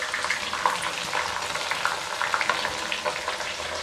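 Chopped onions frying in hot mustard oil in a steel kadhai, a steady sizzle full of small crackles, just after the onions have gone into the oil with garlic-ginger paste.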